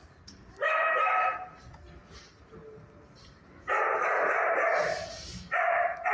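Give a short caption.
Dog barking in bouts of several barks.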